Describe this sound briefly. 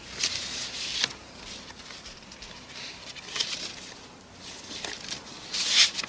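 Bedclothes rustling and shifting in irregular soft swells.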